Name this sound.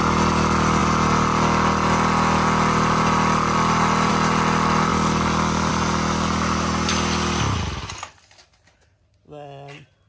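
brush cutter engine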